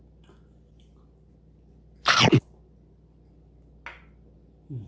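A person sneezes once, loud and sudden, a little over two seconds in. Near the end come a short sharp breath and a brief low hum that falls in pitch.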